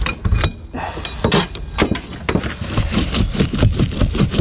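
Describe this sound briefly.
Sabre saw (reciprocating saw) cutting through soft mortar beds between bricks, a fast rasping buzz of rapid strokes.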